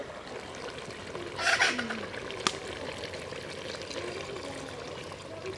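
Water poured from a clay pitcher into a large aluminium pot of chicken and ash gourd curry. There is a brief louder splash a little under two seconds in, a single sharp tap soon after, and then a steady pouring trickle.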